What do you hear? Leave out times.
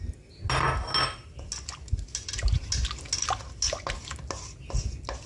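A spatula stirring and scraping a thick flour batter in a stainless steel bowl, with repeated clicks and scrapes against the metal as coconut milk is worked into the flour.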